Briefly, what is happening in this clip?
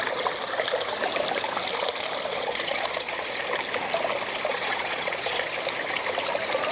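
Water from a small stone-step garden-pond waterfall trickling and splashing steadily down the stone ledges into the pond.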